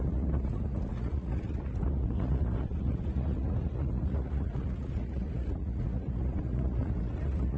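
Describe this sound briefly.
Diesel tractor engines running as tractors pull loaded trailers past at close range, with wind rumbling on the microphone. The noise is steady throughout.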